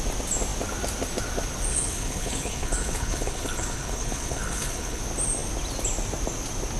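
Forest ambience: a steady high insect-like buzz with short high chirps every second or so, over a low rumble and many small ticks and crackles. There is a sharp click at the very start.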